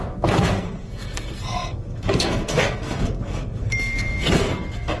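RV furnace's sheet-metal housing being slid out of its exterior compartment, scraping and rasping several times against the frame.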